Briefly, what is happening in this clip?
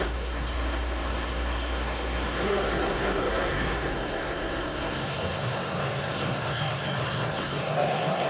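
Belt grinder running with a leaf-spring steel cleaver blade being ground against the belt, in several short stretches that change abruptly.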